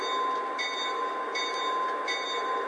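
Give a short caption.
Lionel Legacy RailSounds of a GE AC6000CW diesel lash-up played through the models' onboard speakers: the prime mover runs steadily under a thin constant whine.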